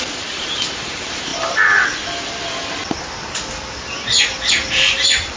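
Birds calling in the background: one short call about two seconds in, then a quick run of about four chirps near the end.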